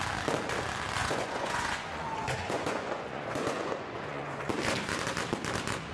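Fireworks display going off: a rapid, irregular string of sharp bangs and crackles from many shells over a continuous hiss.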